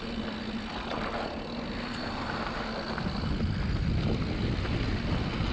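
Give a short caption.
Mountain bike rolling down a dirt trail on knobby Maxxis tyres (Assegai front, DHR II rear): steady tyre rumble on dirt mixed with bike rattle and wind on the microphone.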